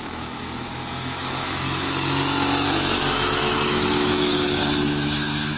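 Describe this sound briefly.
Enduro motorcycle engines revving hard on a trail, pitch climbing and dropping back again and again as the riders work through the gears, swelling louder as bikes come close and go by, one after another.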